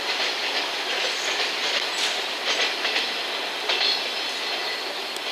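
Container freight train wagons rolling away along the track, their wheels making scattered clicks and clanks over the rails, fading slowly as the train recedes.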